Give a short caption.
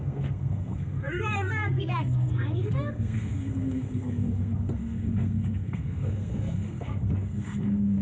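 Tram running heard from inside the passenger compartment, a steady low hum with a faint tone that slowly shifts in pitch as it pulls away and rolls along.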